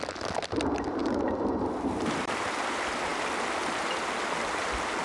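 Steady rushing of water, like heavy rain or fast-running water on the ground. It starts with crackling taps and a low rumble, then settles about two seconds in into an even, constant hiss.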